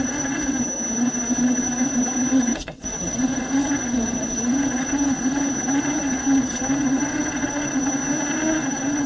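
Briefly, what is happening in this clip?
Electric motor and gearbox of an Axial SCX10 Honcho 1/10 scale rock crawler whining as it drives, heard from a camera inside its cab.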